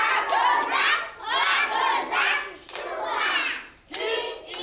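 A group of young children's voices calling out together in short rhythmic phrases about a second apart, with hand claps.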